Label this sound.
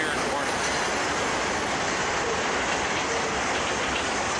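train horn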